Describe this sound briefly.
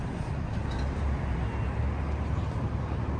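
Busy city street ambience: steady traffic noise with a low rumble of passing vehicles.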